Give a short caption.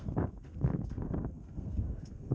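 Wind buffeting a body-worn camera's microphone on an open pier, mixed with knocks and rustles from handling.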